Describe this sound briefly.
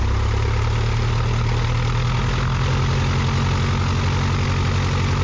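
Cessna 172's piston engine and propeller running at low, taxi power.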